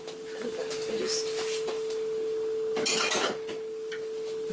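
Bowls and utensils clinking and being handled on a kitchen worktop, with a short rattling clatter about three seconds in, over a steady hum.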